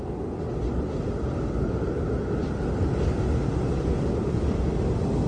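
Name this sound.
river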